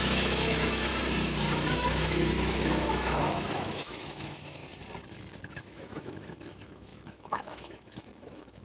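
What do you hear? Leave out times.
Close-miked eating.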